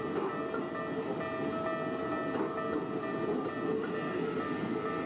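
Keikyu New 1000 series train passing close by, its wheels rumbling and knocking over the rail joints, over the steady ringing of the level-crossing warning bell.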